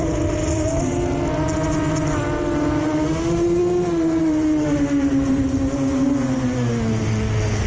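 FPV quadcopter's brushless motors and propellers whining, the pitch rising and falling with the throttle. It sags low about seven seconds in and climbs again near the end, over a steady rumble of air.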